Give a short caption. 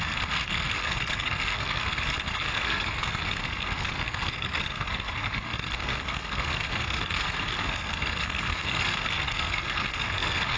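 Freefall wind rushing hard over the helmet-camera microphone during a skydive, a steady loud buffeting roar.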